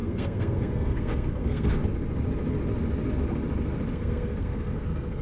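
Mercedes-Benz OF-1722 bus's diesel engine running steadily under way, heard from inside the passenger cabin with road rumble and a few brief rattles. A faint high whistle comes in partway through.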